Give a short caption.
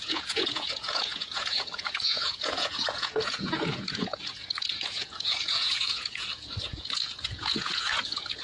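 Close-up eating sounds: wet chewing, lip-smacking and crunching as people eat grilled chicken and rice with their hands, in an irregular run of short smacks and clicks.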